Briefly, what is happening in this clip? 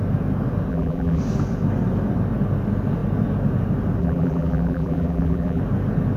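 Steady low hum and rumble inside a standing regional passenger train, from its ventilation and onboard equipment running.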